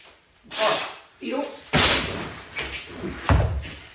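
A heavy natural lifting stone dropped from the shoulder onto the gym floor. There is a sharp slam about two seconds in, then a louder, deeper thud about a second and a half later, with vocal grunting before the impacts.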